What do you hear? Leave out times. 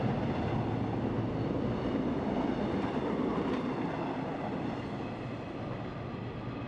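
Korail electric commuter train running past a station platform.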